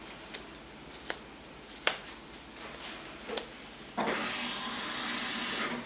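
Hands shaping a ball of soft bread dough: a few light ticks, then, a little after halfway, about a second and a half of rubbing as the dough is rolled between the palms.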